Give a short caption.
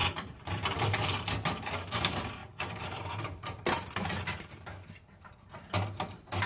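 Irregular clicks, knocks and scraping of a steel brake line being handled and worked loose, the metal tubing tapping and rubbing against the car's sheet-metal firewall.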